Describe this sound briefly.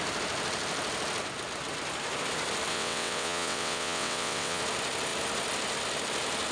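Multi-head industrial embroidery machine running, its many needle heads stitching together in a fast, steady mechanical rattle.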